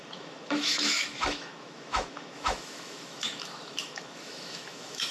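Scattered clicks and soft low thumps of eating and tableware: lip smacks and mouth sounds, and an empty paper plate and metal fork handled and set down on the table. A cluster of sounds comes a little over half a second in, three dull thumps follow over the next two seconds, and a few lone clicks come later.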